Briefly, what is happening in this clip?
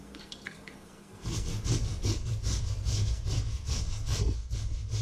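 Peeled potato rubbed on a flat metal hand grater over a stainless steel bowl.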